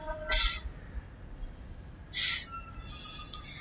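A woman's voice making the phonics sound of the letter S: two short hissed "sss" sounds, just under two seconds apart.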